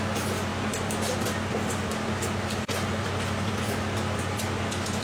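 A person eating with their hands, gnawing and chewing with many short wet mouth clicks, over a steady low electrical hum.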